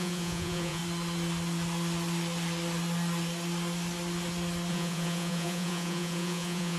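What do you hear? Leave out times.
Makita random orbital sander running steadily, fitted with 80-grit sandpaper, sanding a wooden tabletop and the dried wood filler along its edges.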